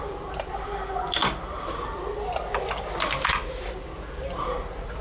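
A few scattered computer keyboard clicks, loudest in a quick cluster about three seconds in.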